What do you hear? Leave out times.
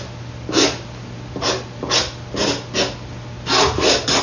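Paintbrush flicked in quick strokes across textured watercolour paper: about ten short, faint, scratchy swishes.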